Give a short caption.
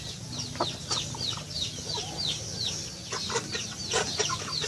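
Chickens clucking, with many quick, high chirps in a steady stream.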